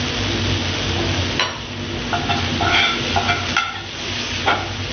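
Farro and forbidden rice frying in duck fat in a cast iron skillet, with a steady sizzle. A spoon stirs them and knocks against the pan, giving a few sharp clinks between about one and a half and five seconds in.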